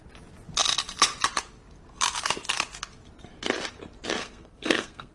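A German Shepherd nibbling a cat's fur with its front teeth, heard close up as about five bouts of crisp crunching and clicking with short pauses between them.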